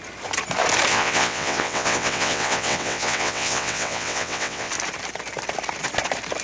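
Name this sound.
horse hooves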